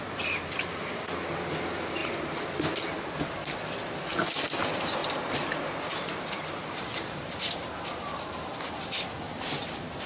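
Scattered sharp taps and clicks with brief rustling as a hooded crow and a small dog shift about on a wicker chair and a wall ledge; the loudest tap is about three and a half seconds in, followed by a short flurry of rustling.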